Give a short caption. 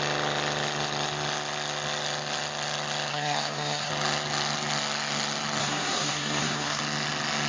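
Small garden tractor engine running steadily under load as the tractor drags a weight-transfer pulling sled.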